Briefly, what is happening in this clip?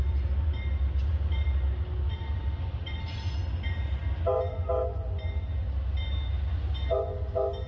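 Amtrak GE Genesis diesel locomotives rolling slowly past, their engines a steady low rumble throughout.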